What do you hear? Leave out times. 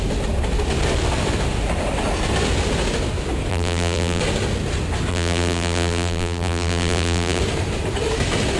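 Freight train passing close by: autoracks, covered hoppers and boxcars rolling on steel wheels, clicking over the rail joints in a loud, steady, rhythmic clatter.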